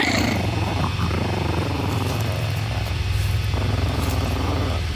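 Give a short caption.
Small chihuahua puppy growling in several stretches.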